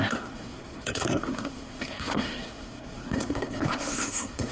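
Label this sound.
craft tools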